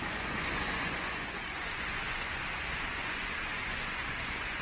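Rain falling hard: a steady, even hiss with a few faint drop ticks.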